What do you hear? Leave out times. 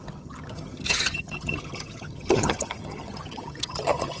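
Hooked redfish splashing at the surface beside a small skiff, water sloshing against the hull, with scattered knocks and rustles from the rod and landing net as the fish is netted.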